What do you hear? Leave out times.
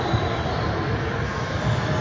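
Basketball game sounds on a hardwood gym floor: a ball bouncing, short sneaker squeaks and background voices.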